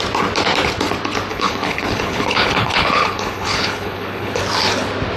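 Metal spoon stirring a white mixture in a stainless steel tumbler, clinking and scraping against the inside in quick, irregular taps that thin out toward the end. The material is being mixed until smooth.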